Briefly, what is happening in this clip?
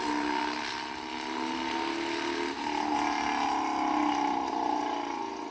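Motorcycle engine running at high revs.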